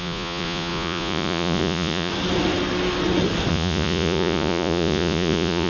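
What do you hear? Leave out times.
Homemade multirotor drone's motors and propellers whining steadily, heard from a phone mounted on its frame, with a rush of air over the microphone.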